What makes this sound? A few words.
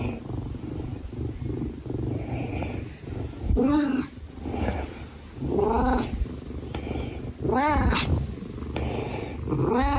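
cat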